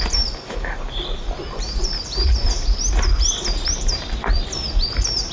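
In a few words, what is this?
knife chopping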